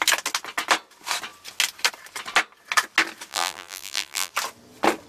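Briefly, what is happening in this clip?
A small hatchet knocking into and prying the bark off a log: irregular sharp knocks with cracking and tearing as strips of bark split away.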